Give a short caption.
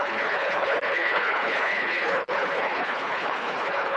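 CB radio receiver on channel 28 (27.285 MHz) picking up long-distance skip.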